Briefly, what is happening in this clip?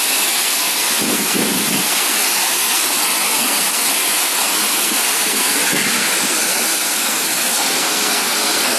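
Small waterfall spilling over rock ledges into a shallow pool: a steady rush and splash of falling water.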